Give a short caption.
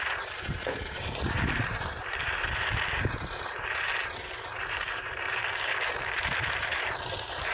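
Oxygen-propane torch flame hissing steadily as solder is melted along the seam of a radiator tank, with occasional faint crackles.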